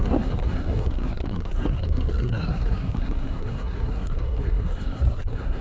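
Riding noise from a motorcycle at speed: a steady low wind rumble on a wireless collar microphone, with engine and tyre noise beneath it. A short low thump comes near the end.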